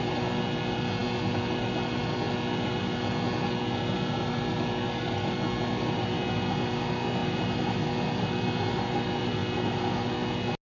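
Powder coating setup running while the gun sprays powder: a steady hum with an even hiss of air. It cuts off suddenly near the end.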